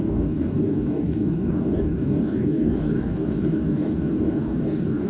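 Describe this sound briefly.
Cabin noise of a Boeing 737-800 on its takeoff roll: its CFM56 jet engines at takeoff power and the wheels on the runway, heard as a loud, steady, low-pitched noise.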